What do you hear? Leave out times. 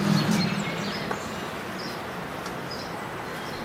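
Birds chirping over a quiet outdoor background.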